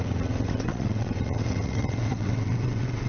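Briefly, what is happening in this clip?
Polaris Sportsman 500 ATV's single-cylinder four-stroke engine running steadily while the quad is driven along, heard from on board.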